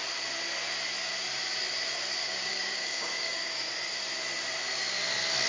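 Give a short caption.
Blade Nano CP X micro RC helicopter flying: a steady high-pitched whine from its electric motors and spinning rotors.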